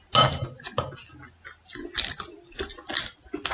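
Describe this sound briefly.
Chopsticks and a metal spoon clicking and scraping against a ceramic serving plate while picking meat off a whole fish, in scattered light taps.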